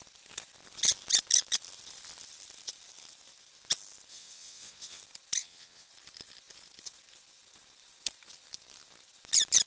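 Small crinkles and clicks from gloved hands working on a foil-covered bench: nitrile gloves and aluminium foil crackling, and a wooden stick stirring epoxy in a plastic cup. The handling noise bunches into short flurries about a second in and again near the end.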